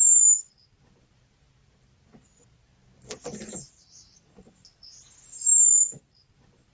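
Orange-headed thrush's thin, very high call note, each about a second long and falling slightly in pitch. One ends just after the start, and two more follow about two and a half and four and a half seconds in. It is the call used as a lure for males.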